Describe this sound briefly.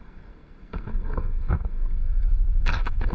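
Jet ski running across open water, heard from a mount on the craft: a heavy, low wind rumble on the microphone over engine and water noise.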